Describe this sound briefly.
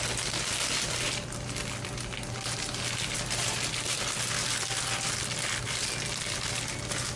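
Thin disposable plastic gloves crinkling and rustling in irregular bursts as gloved hands stuff rice into fried tofu pockets, over a steady low hum.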